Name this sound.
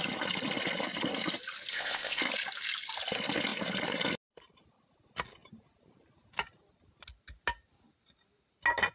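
running water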